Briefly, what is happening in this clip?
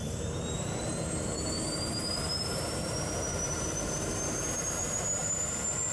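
Eurocopter EC135T2+ helicopter starting up.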